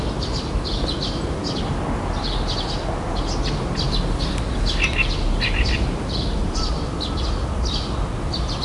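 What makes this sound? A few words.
sparrow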